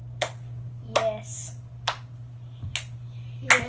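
Finger snaps in a steady beat, about one every 0.8 seconds, over a steady low hum, with brief vocal sounds about a second in and near the end.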